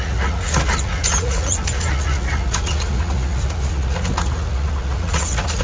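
Oracle cards being handled and shuffled: light scratchy rustling with a few soft taps and clicks, over a steady low hum.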